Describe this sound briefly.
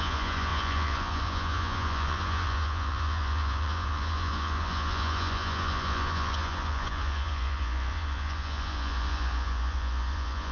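Go-kart running at racing speed, heard onboard: a steady motor drone whose pitch rises and falls gently with speed, over a heavy low rumble from wind buffeting on the camera microphone.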